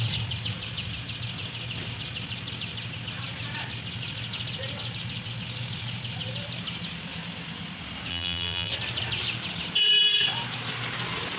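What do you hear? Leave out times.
A motor vehicle's engine running steadily.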